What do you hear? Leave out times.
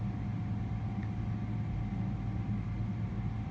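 Steady cabin hum inside a Boeing 777-300ER standing still on the runway with its engines at idle, several steady tones over a low rumble.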